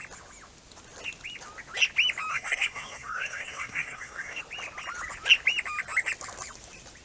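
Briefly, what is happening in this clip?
A flock of sandgrouse calling at the water.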